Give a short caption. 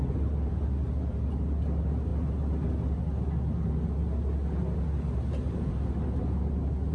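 Boat engine running steadily with a deep, even hum.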